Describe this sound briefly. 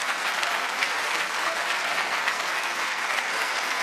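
A large audience applauding.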